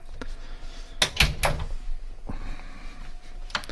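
A wooden medicine cabinet door being shut: a cluster of knocks and clicks a little over a second in, then a single knock and a pair of lighter clicks near the end.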